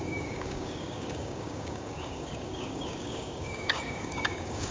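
Birds calling in the surrounding woods: thin held whistles, then a quick run of short falling chirps about halfway through. A few sharp clicks come near the end.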